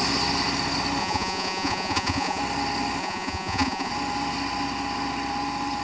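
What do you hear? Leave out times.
Massey Ferguson 375 tractor's four-cylinder diesel engine working under load while pulling an 11-tine cultivator, with a steady whine.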